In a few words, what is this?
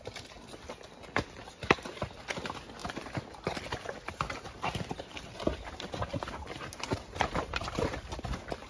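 horse hooves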